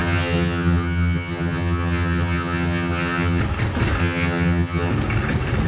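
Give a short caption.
Contemporary Cobra replica's carbureted V8 engine running at a steady idle, freshly tuned with new MSD ignition, regapped plugs and an adjusted carburettor.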